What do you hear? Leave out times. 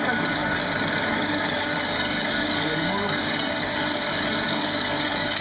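Wood lathe running while a gouge cuts the spinning wood blank: a steady, unbroken sound of the tool shaving wood over the machine's hum.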